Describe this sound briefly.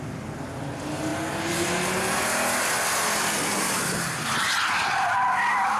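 Audi 90 quattro B2's five-cylinder engine revving up and down as the car slides through corners.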